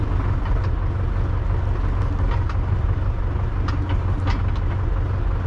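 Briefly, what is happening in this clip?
YuMZ-6L tractor's four-cylinder diesel engine idling steadily, with a few faint clicks.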